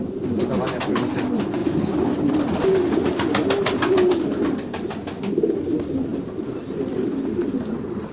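A loft full of pigeons cooing, with overlapping low, wavering coos throughout. A run of rapid clicks comes between about a half and five and a half seconds in.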